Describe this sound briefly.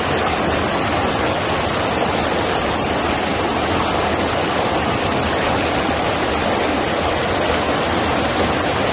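Mountain stream rushing over boulders and splashing down small cascades: a steady, unbroken rush of water.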